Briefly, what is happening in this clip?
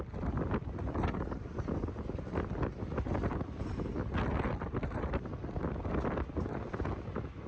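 Wind buffeting the microphone over loud city street noise, with scattered short knocks and clicks.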